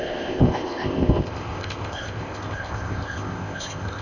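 Wind rushing and buffeting over the microphone of a camera carried on a moving bicycle, as a steady gusty rumble.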